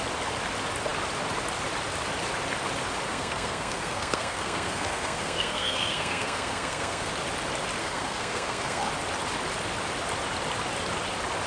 種瓜路桃米里, Puli Township - Streams and birds sound
Streams and birds sound, Faced farmland
Zoom H2n MS+XY
Puli Township, Nantou County, Taiwan, 28 April